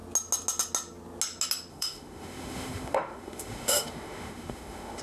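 A metal fork clinking against the rim of a small glass bowl as beaten egg and milk is tipped and scraped out: a quick run of five light, ringing clinks, then four more. A duller knock follows about three seconds in, and one more clink near four seconds.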